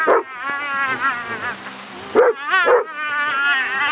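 A dog giving sharp yelps, each run on into a long high wavering whine, in two bouts: one at the start and one about two and a half seconds in.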